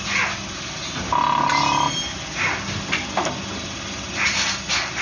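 A small automatic sachet filling and heat-sealing packing machine running through its cycle, with repeated short knocks and clicks from the sealing jaws and cutter over a low steady hum. A beep-like tone sounds once for under a second, about a second in.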